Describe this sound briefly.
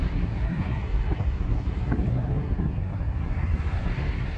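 A car driving along the road: steady engine hum and road rumble under wind buffeting the microphone.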